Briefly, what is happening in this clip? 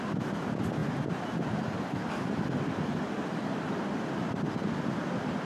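Wind buffeting the microphone in irregular gusts over a steady low outdoor rumble.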